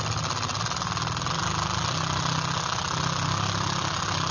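Power impact tool hammering steadily without a break, backing out the Torx fasteners on a Ford CP4 high-pressure fuel pump's housing.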